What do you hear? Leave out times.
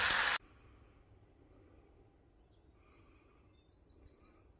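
Chicken and noodles sizzling in a frying pan on a Trangia camping stove.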